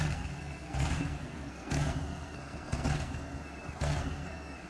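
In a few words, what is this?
diesel engine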